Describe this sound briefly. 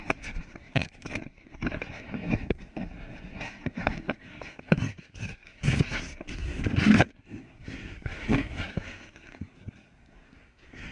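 Handling noise from a chest-mounted action camera.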